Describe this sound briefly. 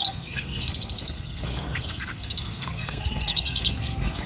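A mixed flock of aviary finches and waxbills chirping and twittering.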